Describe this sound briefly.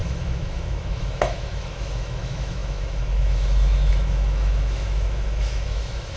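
Steady low rumble, with two sharp clicks of the replacement iPhone X display being pressed into its frame.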